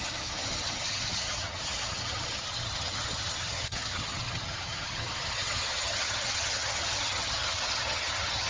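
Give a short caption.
Seasoned pork ribs frying in hot oil in a pot over a charcoal fire.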